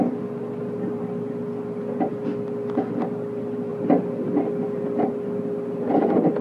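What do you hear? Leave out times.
Electric commuter train running, heard from inside the front car.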